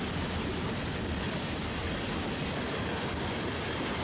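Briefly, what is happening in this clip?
A freight train's tank cars rolling past at close range.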